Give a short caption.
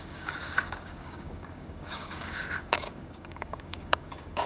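Drawing paper being handled: rustling and scraping as the sheet is shifted and a paper heart sticker is put on and smoothed down.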